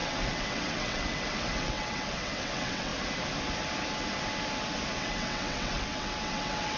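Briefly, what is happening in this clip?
Car wash air dryer blowers running: a loud, steady rush of blown air with a faint high whine over it.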